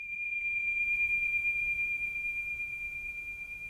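A single faint, high ringing chime tone, steady in pitch. It swells in over the first second and then slowly fades, with a slight pulsing wobble.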